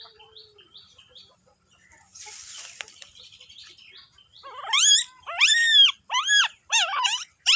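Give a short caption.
Newborn puppy crying.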